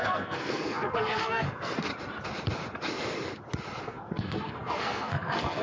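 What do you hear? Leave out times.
Players calling out to each other during a football match.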